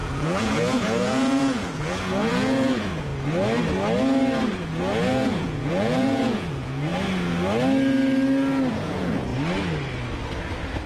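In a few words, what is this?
snowmobile engine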